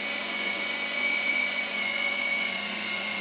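Electric meat grinder (1500 W) running steadily while grinding pork into mince: an even motor hum with a high, constant whine.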